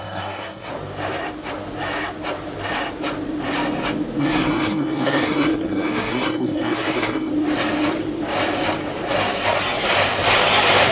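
Rotating car-wash brushes scrubbing over the windshield, heard from inside the car: the brush strips slap and rub across the glass about three times a second over a steady machine hum. Near the end a denser, steadier rushing noise takes over.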